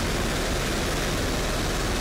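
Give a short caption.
Helicopter in flight heard from inside the cabin: a loud, steady noise of rotor and engine that does not let up.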